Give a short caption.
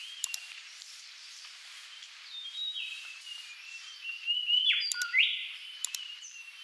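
Background recording of birdsong: continuous high chirps and twitters.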